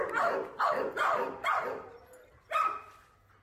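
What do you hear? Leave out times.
Dogs barking in quick, repeated barks.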